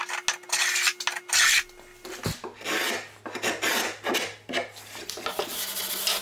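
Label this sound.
sanding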